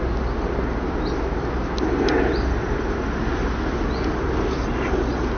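Steady low outdoor background noise with a few faint high bird chirps and one sharp click about two seconds in.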